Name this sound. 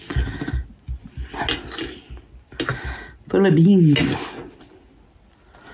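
burp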